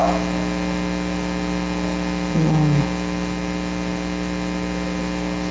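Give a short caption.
Low electrical mains hum, steady throughout.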